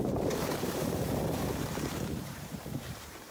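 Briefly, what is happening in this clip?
Snow hissing and scraping under sliding edges on a packed, tracked slope, with wind rushing over the microphone.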